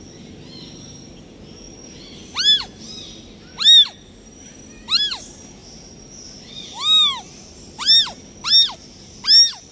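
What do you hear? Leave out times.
Newborn kitten mewing.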